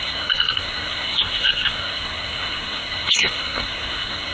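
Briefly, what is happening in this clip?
Bald eagle calling.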